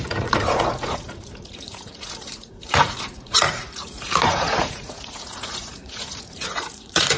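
Metal spoon stirring a thick, moist rice dressing in a large nonstick pot: soft scraping and squishing, broken by four sharp knocks of the spoon against the pot.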